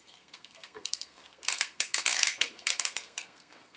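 Hard plastic clicking and clattering, densest about one and a half to three seconds in: Beyblade tops and launchers being handled and readied for the next launch.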